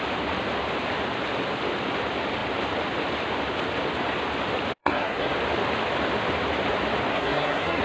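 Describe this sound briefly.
Water in a small ditch rushing steadily, churning past a concrete edge.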